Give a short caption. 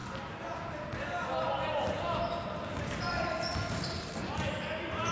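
Basketball game sounds in an echoing gym: a ball bouncing on a hardwood court amid players' calls and shouts, with a couple of short high squeaks or whistles.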